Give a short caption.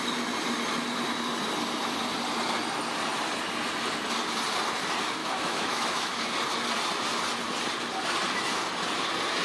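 Freight train passing: an SBB Cargo electric locomotive hauling a long rake of open box wagons loaded with sugar beet, wheels rolling on the rails with a steady rumble.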